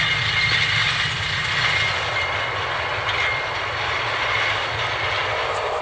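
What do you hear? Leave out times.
CAT Challenger MT875E rubber-tracked tractor's diesel engine working steadily under load as it pulls a wide tillage cultivator through the soil, with a rattle from the tracks and implement.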